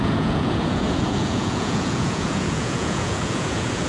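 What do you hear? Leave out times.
Creek water rushing down a small rocky cascade into a pool.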